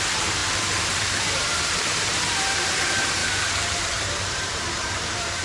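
Steady rushing splash of fountain water jets pouring into a pool, with a constant low hum underneath.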